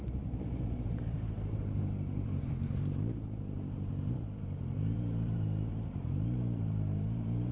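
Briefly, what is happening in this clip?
Motorcycle engine with an aftermarket Carbox Racing exhaust, running at low speed.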